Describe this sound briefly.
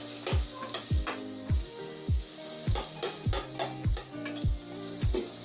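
Ground jackfruit-seed paste frying in ghee in a nonstick pan, sizzling steadily as a spatula stirs it, with frequent scrapes and taps of the spatula against the pan.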